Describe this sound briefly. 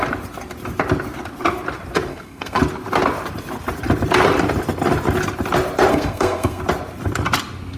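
Irregular light clicks, taps and scrapes of a screwdriver and hands working on the stainless-steel housing of a Breville pressure cooker while screws are taken out of its control panel.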